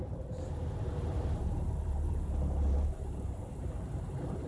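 A semi truck's diesel engine and road noise heard inside the cab: a heavy low rumble that builds and then drops off suddenly about three seconds in.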